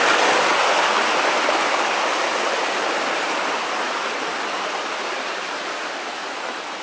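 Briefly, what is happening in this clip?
A small waterfall cascading over rocks into a pool.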